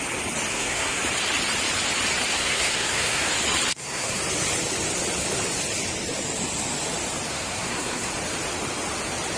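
River water rushing steadily, with a brief dip about three and a half seconds in.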